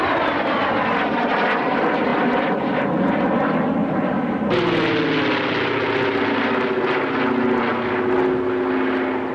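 A jet aircraft passing overhead, its whine falling in pitch. About halfway through it cuts to a Douglas A-26 Invader's two radial piston engines running steadily with a low, even hum.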